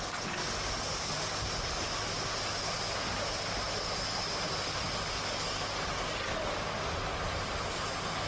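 Steady hiss of steam escaping from a standing steam locomotive.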